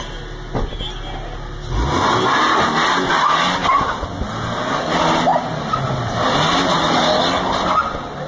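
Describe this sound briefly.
Toyota Hilux SW4 police SUV pulling away.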